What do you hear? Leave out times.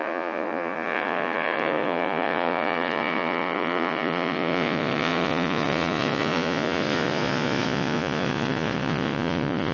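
Airbus A330-200 twin turbofan jet engines at take-off thrust as the airliner climbs out and passes overhead.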